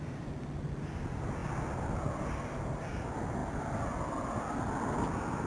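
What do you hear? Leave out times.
Wind rushing over the microphone of a moving bicycle.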